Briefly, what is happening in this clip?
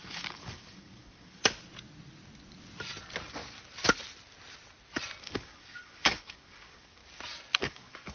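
Steel shovel digging into sandy soil.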